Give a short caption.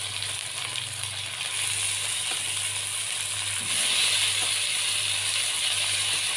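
Spice paste sizzling in oil in a non-stick wok as boiled chicken pieces are dropped in.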